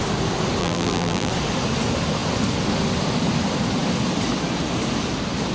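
Water rushing steadily out from under a water-powered stone flour mill through its outflow channel, a constant splashing hiss of fast white water.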